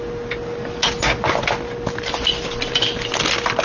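A plastic paper trimmer being set down on a cutting mat and cardstock handled on it: a cluster of sharp clicks and knocks about a second in, then scattered light taps.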